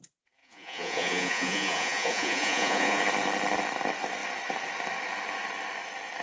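VEF Spidola 230-1 radio switched on with a click of its push-button, then steady static hiss from its loudspeaker, with faint tones of a weak station showing through the noise.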